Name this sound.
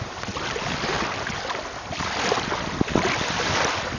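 ocean waves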